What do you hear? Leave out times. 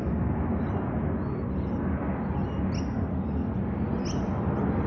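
Distant jet rumble of an Airbus A350-941's Rolls-Royce Trent XWB engines as the airliner flies overhead: a steady deep rumble carrying faint tones that slowly sink in pitch.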